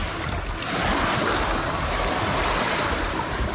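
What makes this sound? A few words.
ocean waves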